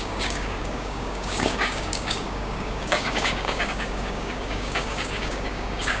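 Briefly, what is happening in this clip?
Shiba Inu panting as it play-fights with a plush shark toy, with many short clicks and scuffles scattered throughout.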